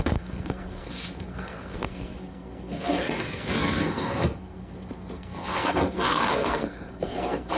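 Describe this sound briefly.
Pencil and steel rule scraping across a plywood board while a cut line is marked out: a few light knocks.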